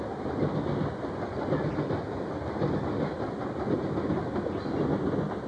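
Coal train of open-top hopper cars rolling past, a steady rumble of steel wheels on the rails.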